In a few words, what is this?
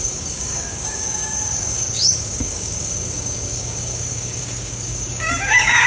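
rooster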